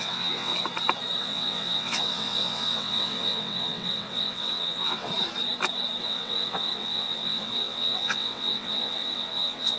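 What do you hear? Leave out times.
Crickets chirping at night: one steady, high, rapidly pulsing trill that never breaks, with a few faint clicks scattered through it.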